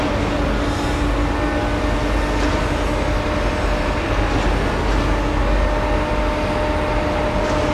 Śródmieście, Gdańsk, Polska - Marina to be
Construction site of a new yacht pier.
Gdańsk, Poland, 22 May 2014, 21:25